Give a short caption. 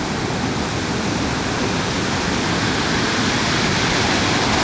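Ocean surf breaking on a beach.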